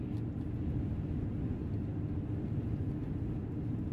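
Steady low rumble inside a car's cabin with the engine running, a constant hum over it.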